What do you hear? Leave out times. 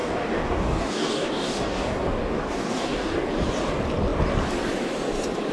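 Steady rush of a shallow river, with wind buffeting the microphone in low gusts.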